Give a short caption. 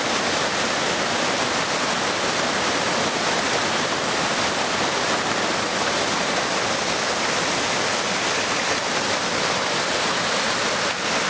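Rushing water of a mountain waterfall and the stream tumbling over boulders below it: a loud, steady, even roar.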